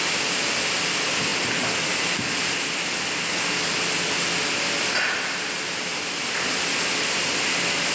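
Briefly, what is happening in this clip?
Loud, steady industrial background noise.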